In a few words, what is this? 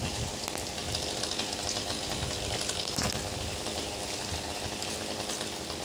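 falling debris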